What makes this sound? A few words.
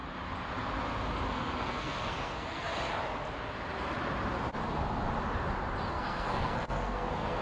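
wind noise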